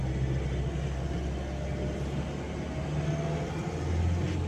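Engine and road noise of a vehicle driving slowly, heard from inside its cabin: a low steady drone that rises a little in pitch and gets louder about four seconds in.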